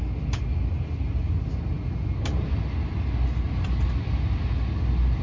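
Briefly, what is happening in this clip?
Steady low rumble of a Tokaido Shinkansen train running, heard from inside the passenger cabin.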